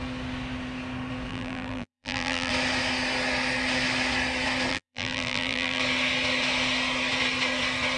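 Large sawmill saw machinery running steadily, a constant hum under a hissing cutting noise. The sound drops out abruptly to silence three times, each time for a split second.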